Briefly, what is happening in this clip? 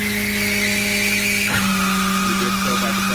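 Service truck's PTO-driven hydraulic system working the outriggers out.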